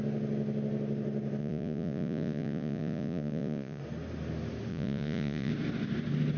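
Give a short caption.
Peterbilt 389 semi truck's Cummins 605 diesel engine pulling a heavy lowboy load at highway speed, with a steady low engine note.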